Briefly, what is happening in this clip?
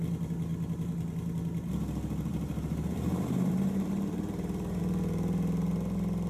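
Twin-turbo Ford Coyote V8 in a Fox-body Mustang running on a chassis dyno at steady, slightly wavering revs during a low-boost test pull.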